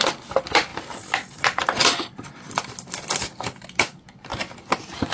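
Stiff clear plastic clamshell packaging being handled and pried open by hand: a string of irregular clicks, snaps and crinkles, busiest about one and a half seconds in.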